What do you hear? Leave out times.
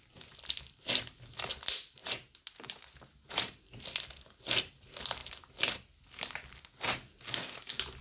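Hands squeezing and kneading a big lump of glitter slime.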